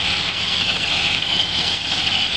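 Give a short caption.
Red single-cylinder stationary diesel engine running a stainless-steel hammer mill, a loud steady machine drone with a high whining hiss from the spinning mill.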